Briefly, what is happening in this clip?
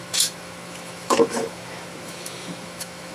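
Scattered small clicks and taps of a screwdriver and wires being handled at an electric motor's terminal, about seven in all.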